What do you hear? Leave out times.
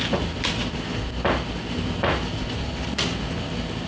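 Light clicks and taps of hands working samosa pastry wrappers on a wooden cutting board while brushing on flour paste and folding them.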